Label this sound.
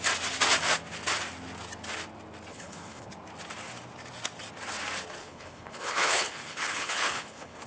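masking tape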